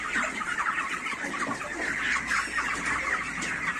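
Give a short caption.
A flock of young broiler chickens calling, a dense, steady chatter of many overlapping short calls.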